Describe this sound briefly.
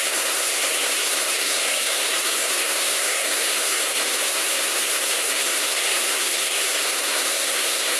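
Steady, even rush of falling water from a waterfall pouring down an artificial rock wall.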